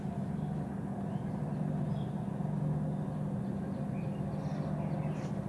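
A steady, low mechanical hum, unchanged throughout, with a few faint light clicks over it.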